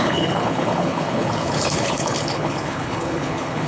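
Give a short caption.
Pot of dalcha, a lentil and vegetable curry, boiling on a gas stove: steady bubbling with scattered small pops.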